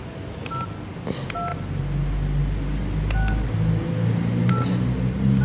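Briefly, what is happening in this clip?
Nokia 1600 keypad tones: about a dozen short, faint beeps, each at a different pitch, as keys are pressed one by one to type a star-hash service code.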